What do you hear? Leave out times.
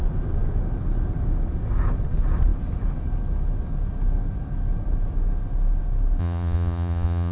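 Steady engine and tyre rumble heard from inside a car's cabin at highway speed.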